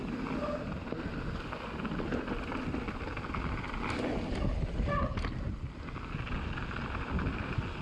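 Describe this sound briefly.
Mountain bike riding a rough dirt trail: steady tyre and ride noise broken by many rattles and knocks from the bike over bumps.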